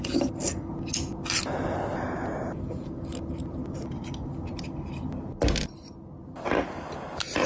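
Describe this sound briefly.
All-steel GBLS Colt 1911A1 gas blowback airsoft pistol being taken apart by hand: scattered sharp metallic clicks and clinks of parts coming loose, with a few short scrapes of metal sliding on metal.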